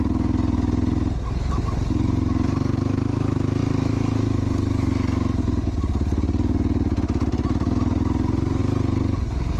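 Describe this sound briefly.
Yamaha YFZ450 sport quad's single-cylinder four-stroke engine running hard while riding, its pitch rising and falling through throttle changes and gear shifts.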